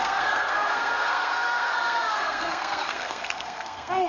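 Theatre audience applauding, with a few held pitched notes over the clapping that dip and stop about two and a half seconds in.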